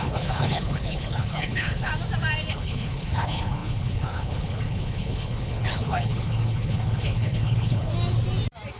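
Inside a railway sleeper coach: the train running with a steady low rumble, with passengers' voices chattering over it. The sound cuts off abruptly near the end.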